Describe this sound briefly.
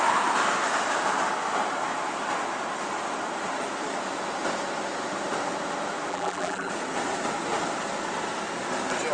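Steady road and wind noise of a moving car, heard from inside it, rising and falling a little with speed.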